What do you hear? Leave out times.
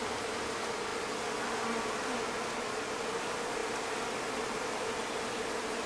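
Steady buzzing hum of many honeybees on the open top bars of a hive, holding an even pitch throughout.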